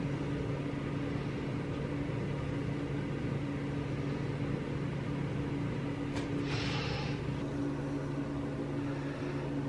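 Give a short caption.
Steady low mechanical hum in a small room.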